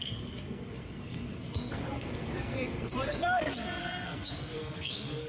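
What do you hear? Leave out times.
A basketball game on an outdoor hard court: a ball bouncing and knocking in sharp, irregular thuds, with players' voices calling out now and then.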